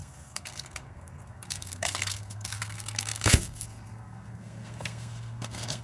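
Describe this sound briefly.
Aluminium foil crinkling and rustling in irregular bursts as it is handled and peeled back.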